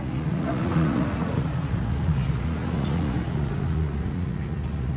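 A motor running steadily with a low hum that swells about a second in.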